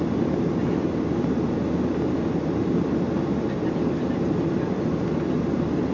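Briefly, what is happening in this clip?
Steady engine and airflow noise heard inside the cabin of a Boeing 737-700 from a window seat over the wing, its CFM56-7B turbofans running at a constant setting. The sound is a deep, even rumble that does not rise or fall.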